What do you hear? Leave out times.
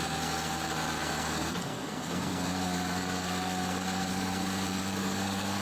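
Massey Ferguson 399 tractor's six-cylinder diesel engine running steadily as the tractor drives along.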